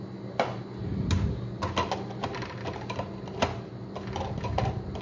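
The metal lid of a stainless-steel dallah-style coffee thermos being turned and closed by hand: an irregular run of light clicks and taps, metal on metal, over a steady low hum.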